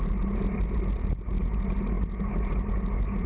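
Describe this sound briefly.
Wind rushing over a handlebar-mounted camera's microphone as a road bike races in a pack, a loud, steady low rumble.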